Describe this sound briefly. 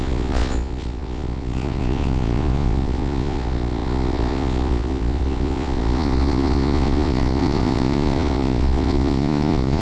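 Cabin sound of a Mercedes-Benz Conecto G articulated city bus under way: its 12-litre OM 457 LA inline-six diesel, driving through a ZF Ecomat six-speed automatic, drones steadily with road noise.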